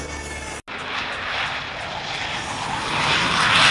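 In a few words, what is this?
jet aircraft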